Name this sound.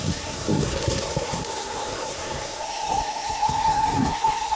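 siren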